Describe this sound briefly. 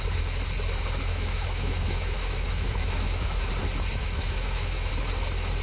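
Cicadas singing in one steady, unbroken high-pitched chorus, over the low, even hum of the canal boat's engine.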